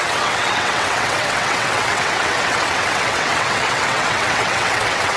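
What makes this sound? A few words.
audience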